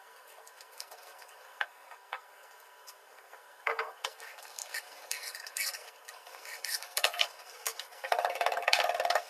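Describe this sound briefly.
A kitchen knife clicking and tapping on a wooden cutting board as garlic and basil are cut.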